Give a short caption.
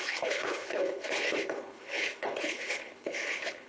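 A metal fork beating a thick dough of egg and powdered milk in a plastic bowl: quick, continuous clicking and scraping of the fork against the bowl, with a few short pauses.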